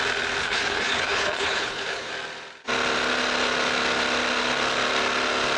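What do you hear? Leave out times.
Power saw mounted under a wooden table running with a steady whine as a wooden board is cut on its blade. The motor stops and restarts several times.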